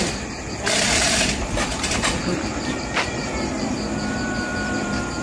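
Two short bursts of rattling noise and a sharp knock, then a cat yowling: one long, drawn-out whining call that holds its pitch and then rises sharply and falls near the end.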